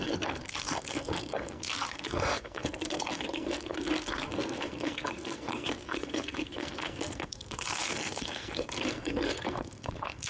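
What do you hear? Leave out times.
Close-miked eating of crisp-fried birria tacos: repeated crunching bites into the crispy tortilla and chewing, full of crackles, louder in a couple of stretches.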